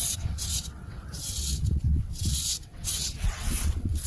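Straight razor scraping stubble through shaving foam in quick short strokes, about two a second, each a brief crisp rasp.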